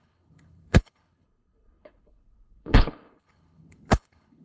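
Air-cartridge BB pistol firing four sharp, cracking shots at a concrete block, roughly a second or two apart. The third shot rings on a little longer than the others.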